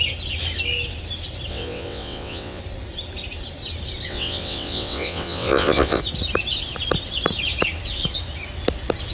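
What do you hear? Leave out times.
Outdoor ambience of many birds chirping continuously, over a low steady rumble.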